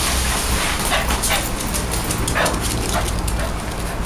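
West Highland terrier barking a few short times, agitated after spotting a cat.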